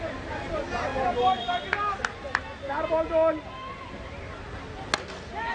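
Players' voices calling and shouting on an open cricket ground, with a few sharp knocks in between; the loudest knock comes about four and a half seconds in.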